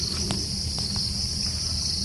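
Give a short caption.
Insects chirring in a steady high-pitched drone, with a few faint clicks scattered through it.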